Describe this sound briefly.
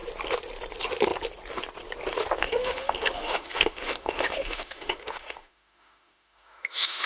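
Close-miked eating sounds.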